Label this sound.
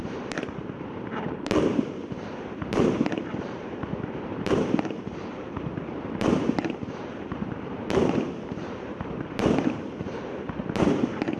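fireworks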